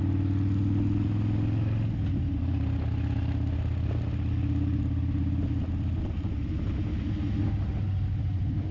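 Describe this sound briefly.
Vehicle engine running steadily while driving, heard from on board, a low drone whose pitch rises and falls a few times.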